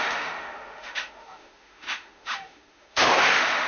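Single shots from an M16 rifle: the echo of a shot just fired dies away, then one loud shot about three seconds in rings out with a long echoing tail. Three fainter short cracks fall in between.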